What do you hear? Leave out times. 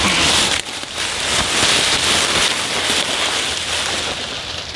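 Footsteps crunching through deep dry leaf litter, with a long dead branch rustling and scraping through the leaves as it is handled, and a few sharp cracks of twigs.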